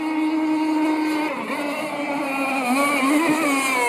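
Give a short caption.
CC Racing 260 two-stroke gas engine with a steel tuned pipe, driving a radio-controlled Aeromarine Conquest catamaran at full speed.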